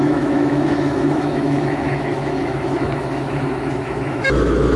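A motor engine running with a steady low hum. About four and a half seconds in, a much louder low rumble suddenly sets in over it.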